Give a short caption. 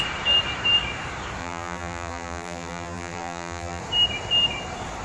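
Steady rumble of traffic passing on a nearby road.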